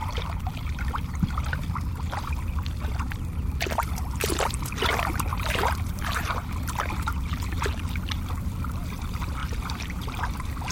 LAiguillon-sur-Mer, France - The sea
Recording of the sea at the end of the Pointe d'Arçay, a sandy jetty.
24 May, 08:30